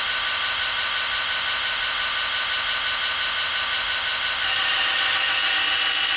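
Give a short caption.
Hydraulic RC model Caterpillar 14M motor grader's motors and gearing whining steadily as it works.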